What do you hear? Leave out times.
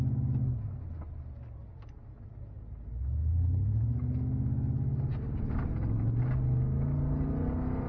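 Chevrolet Silverado's 8.1-litre Vortec V8 under hard acceleration on a test pull, heard from inside the cab.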